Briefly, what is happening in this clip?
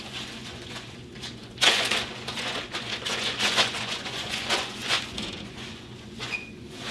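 Crumpled packing paper and a plastic bag rustling and crinkling as a rifle is unwrapped from its cardboard box and cloth sleeve.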